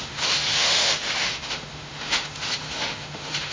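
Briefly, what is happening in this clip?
Gift wrapping paper being torn and crumpled off a present box: a run of crackling rustles.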